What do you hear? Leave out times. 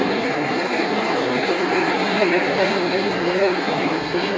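A pack of short-track race trucks running hard around an oval, their engine pitch rising and falling through the laps.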